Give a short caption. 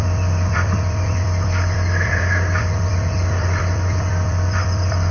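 A steady low electrical hum, like mains hum picked up on the recording, with a few faint scattered clicks.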